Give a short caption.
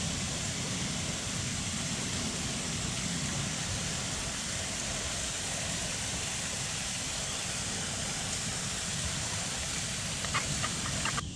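Steady outdoor background noise, an even hiss with a low hum and no distinct events.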